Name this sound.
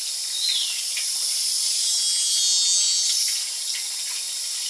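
insects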